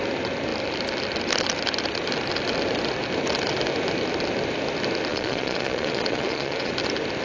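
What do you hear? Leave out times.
Wind and road noise from a Buell 1125R motorcycle riding at speed, with its 1125 cc V-twin engine running underneath.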